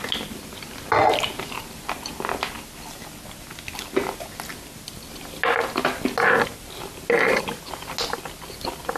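People chewing and eating bites of spit-roasted turkey, with irregular short mouth sounds and a few light clicks of forks against the board and clay dish.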